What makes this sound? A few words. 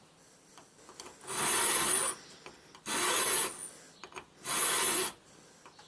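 file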